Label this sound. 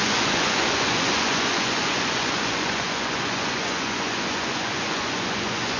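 snowfall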